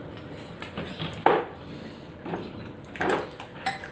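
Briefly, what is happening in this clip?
Eating sounds at a table: chopsticks working instant noodles on a plastic tray.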